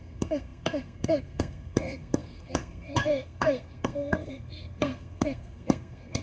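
A hand tool striking and crushing a rock on concrete paving: repeated sharp clinking strikes, about three a second, each followed by a short falling tone.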